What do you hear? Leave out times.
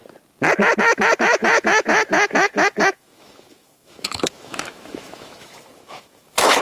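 A duck call blown in a quick run of about a dozen evenly spaced quacks.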